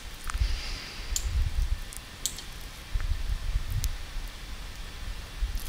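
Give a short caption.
Computer mouse clicking: a dozen or so single sharp clicks at irregular intervals, over a faint low rumble.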